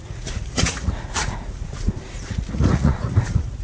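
Footsteps on the stone walkway of a town wall: irregular knocks and scuffs, with a low rumble underneath.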